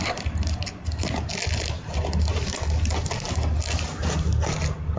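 Scissors cutting packing tape on a cardboard shipping box, with the cardboard scraping and rustling as the box is handled and turned: a run of irregular snips, scratches and light knocks.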